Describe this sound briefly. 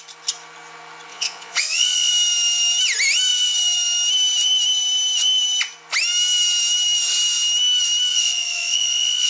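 Handheld die grinder with a burr working a weld seam on an aluminium sheet-metal pipe.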